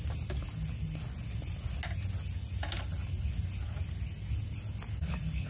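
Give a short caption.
Crickets chirring in a steady night chorus, a fine rapid pulsing held throughout. A few light clinks of utensils on bowls sound now and then.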